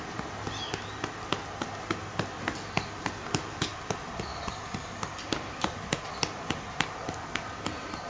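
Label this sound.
cat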